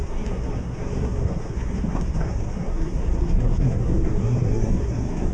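Hail mixed with heavy rain pelting a car and the pavement: a steady hiss with a few scattered sharp ticks of hailstones striking.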